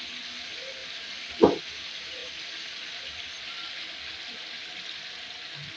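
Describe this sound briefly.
Tomato masala with eggs cracked into it frying in a kadai, a steady low sizzle.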